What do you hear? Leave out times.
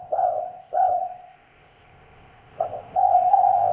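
Spotted dove (tekukur) cooing.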